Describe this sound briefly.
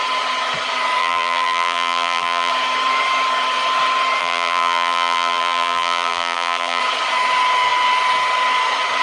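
Corded electric drill with a paddle mixer stirring epoxy resin in a plastic bucket.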